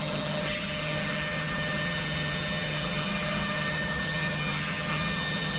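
Five-axis CNC router's spindle running steadily as it mills a large block: a constant hum and whine. Brief hissing bursts come about half a second in and again about four and a half seconds in.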